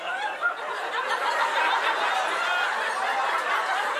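Comedy club audience laughing and chattering, many voices at once at a steady level.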